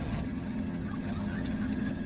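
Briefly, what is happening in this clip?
Vehicle engines running at close range with a steady low rumble, as a pickup truck drives past.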